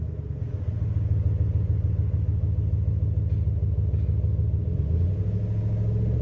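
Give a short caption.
Exhaust of a 5.7-litre Hemi V8 through a Flowmaster 44 Series muffler.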